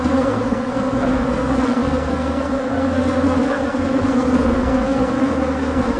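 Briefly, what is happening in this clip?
Many honeybees buzzing around an open hive, a steady, dense hum.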